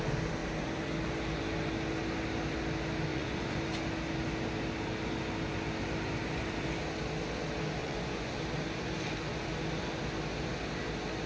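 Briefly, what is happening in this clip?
Steady drone of running foundry machinery, like a large fan or blower, with a low hum.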